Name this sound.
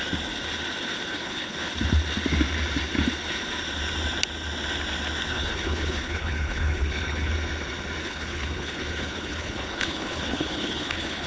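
helicopter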